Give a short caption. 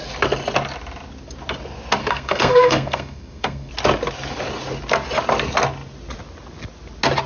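Hard plastic Wen Sheng bump-and-go toy car being handled: scattered clicks, taps and short rattles as its body and door are worked by hand.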